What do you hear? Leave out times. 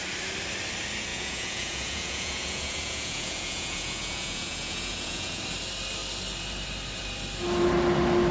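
Ford Explorer ST's twin-turbo V6 at full throttle on an all-wheel-drive chassis dyno, with a steady rush of roller and tyre noise, its pitch climbing as the revs rise from about 2,600 to 5,500 rpm.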